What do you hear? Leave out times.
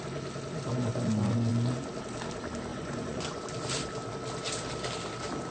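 Pork menudo in tomato sauce simmering and bubbling in a frying pan, with a metal spatula stirring through it. Scattered small clicks and pops are heard throughout.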